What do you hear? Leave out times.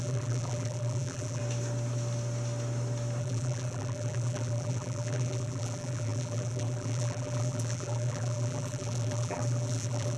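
A steady low machine hum with a fainter, higher steady tone above it, unchanging in level.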